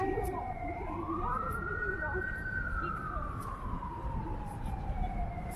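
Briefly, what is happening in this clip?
Emergency vehicle siren over city street noise. It first climbs in pitch.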